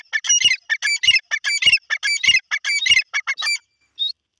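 Grey francolin calling: a fast, loud run of repeated notes that stops a little before four seconds in, followed by one short note.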